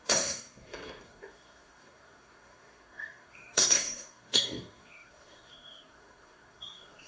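Crockery being handled on a wooden worktop: three sharp clinks and knocks of a cup and spoons, with smaller knocks after the first. A few faint high chirps sound in between.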